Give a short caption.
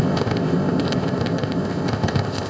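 Car driving slowly along a narrow, rough lane, heard from inside the cabin: a steady low rumble of engine and tyres, with small clicks and crackles from grit under the tyres.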